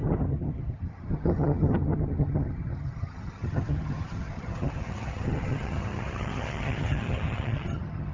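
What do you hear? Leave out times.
Wind buffeting the camera microphone, a heavy, uneven low rumble.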